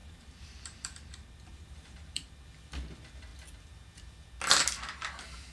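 Small metallic clicks and ticks as a pin-type chuck key loosens the jaws of a small lathe's keyed chuck and a thin steel oboe key rod is handled and drawn out, with one louder brief scrape near the end, under a low steady hum.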